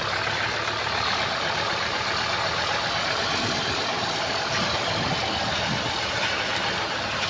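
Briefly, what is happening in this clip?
Komatsu D20P bulldozer's diesel engine running steadily, with a few sharp clanks.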